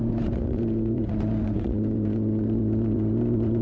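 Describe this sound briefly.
Kawasaki ZX-10R's inline-four engine running at steady road speed, its pitch drifting gently up and down.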